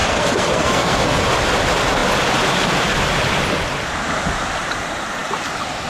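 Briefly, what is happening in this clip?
A Nissan Patrol four-wheel drive pushing through a river crossing: water surging and splashing around the wheels, with wind buffeting the microphone.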